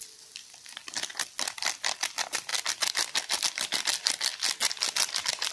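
Plastic-foil spice packet being shaken and tapped to pour powder into a pan: a rapid, even run of crisp crinkling clicks, about six a second, starting about half a second in and stopping shortly before the end.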